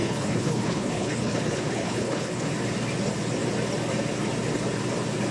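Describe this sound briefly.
Steady bubbling of an aquarium air stone, an even continuous rush of water and bubbles.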